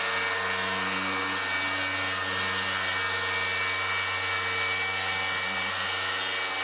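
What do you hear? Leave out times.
Battery-powered circular saw on a guide track running steadily while cutting a long straight line through a wooden sheet. The motor holds its speed under load instead of bogging down as the blade bites into the wood.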